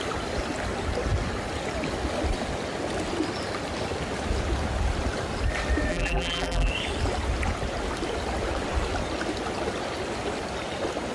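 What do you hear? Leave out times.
Shallow river water rushing steadily over stones.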